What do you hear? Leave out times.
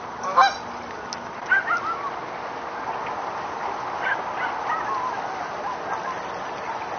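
Canada geese honking in scattered calls.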